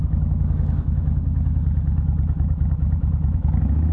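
Kawasaki VN1600 Mean Streak's V-twin engine running steadily while the motorcycle is ridden along a rutted dirt road.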